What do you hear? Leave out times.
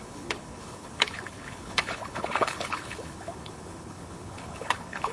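Light water splashing with scattered, irregular small clicks and taps, typical of a float angler bringing in and handling a small fish and tackle.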